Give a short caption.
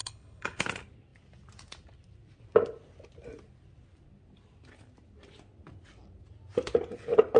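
Scattered clicks, clinks and knocks of metal machine parts and a steel vernier caliper being handled and set down on cardboard.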